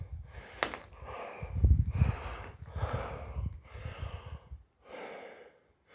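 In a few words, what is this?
breathing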